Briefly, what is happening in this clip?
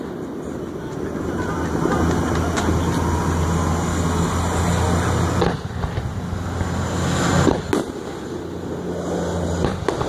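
Aerial firework shells bursting overhead.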